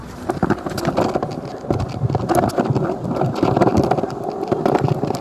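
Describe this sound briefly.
Skateboard wheels rolling over cracked stone paving.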